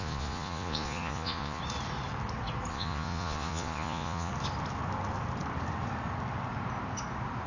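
Birds chirping in short, scattered calls over a steady low rustle.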